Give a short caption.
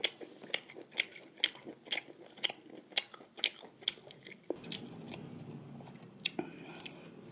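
Close-miked chewing and mouth smacks of someone eating jeera rice and fried buffalo tongue, with many sharp, irregular clicks.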